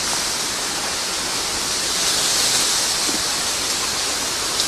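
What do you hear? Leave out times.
Steady wind rushing over the microphone and through the surrounding vegetation, an even hiss with a couple of faint ticks.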